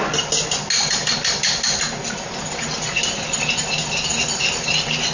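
Spoon clinking and scraping against a ceramic bowl while a soy-sauce and cornstarch mixture is stirred. Quick sharp clinks for the first three seconds or so, then softer, steadier stirring.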